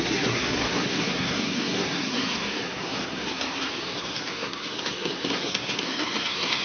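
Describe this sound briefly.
Electric model train running on model railway track with its coaches.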